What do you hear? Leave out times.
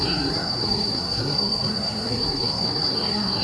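Steady high-pitched drone of insects in the trees, with a few short bird chirps over a faint low background rumble.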